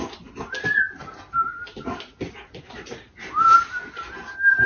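A dog whining: three high, drawn-out whines, the last the longest. Knocks and rustles come from a sheet-metal panel being handled.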